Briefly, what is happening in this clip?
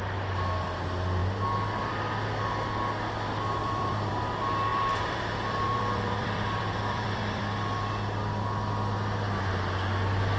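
Heavy diesel engine of a pile-driving rig running steadily, its pitch stepping up and down as the load changes.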